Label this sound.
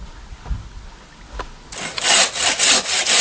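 hand saw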